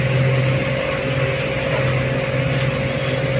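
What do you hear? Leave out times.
Steady mechanical room hum with a constant faint tone and an even hiss underneath.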